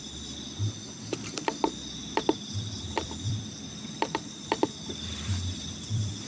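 Crickets chirping steadily in a faint night chorus of high, even tones. Through the middle come about nine sharp clicks, most in close pairs.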